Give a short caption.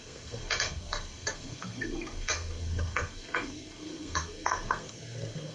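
Irregular sharp clicks and small taps of hands handling parts on an opened laptop's motherboard, some coming in quick pairs and clusters.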